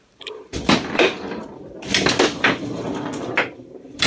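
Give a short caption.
Foosball table in play: the ball being struck by the rod-mounted players and the rods knocking against the table, about ten sharp knocks at irregular intervals over a steady low rumble.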